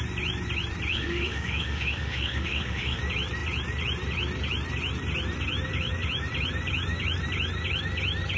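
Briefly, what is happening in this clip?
Heavy earthmoving machinery running with a steady low engine rumble.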